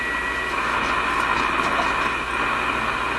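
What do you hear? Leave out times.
Steady shortwave static hiss from an RCA A25 vacuum-tube radio's speaker while it is tuned on a shortwave band.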